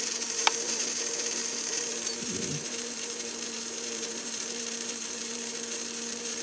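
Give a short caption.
Small DC motor running steadily with a hum, turning a small pinion meshed with a 60-tooth plastic spur gear in a gear-reduction test.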